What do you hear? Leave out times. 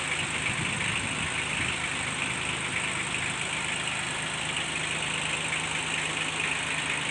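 Kubota B1600 tractor's diesel engine idling steadily.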